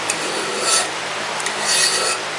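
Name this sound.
file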